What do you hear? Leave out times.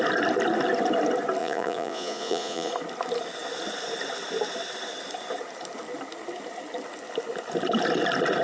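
Scuba regulator breathing underwater.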